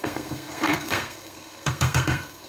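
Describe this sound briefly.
A spoon knocking against its container again and again as thick, almost solid coconut milk is scooped out into a pot.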